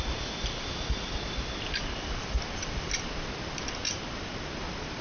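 Three faint sharp clicks about a second apart, over scattered low knocks and rumble: zipline harness gear clinking and a helmet-mounted camera being jostled.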